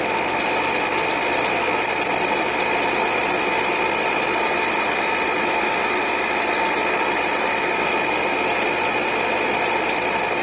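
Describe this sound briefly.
8 mm film projector running steadily: a continuous mechanical clatter with rapid fine ticking and a steady high whine.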